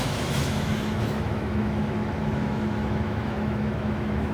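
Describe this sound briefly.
Schindler glass elevator.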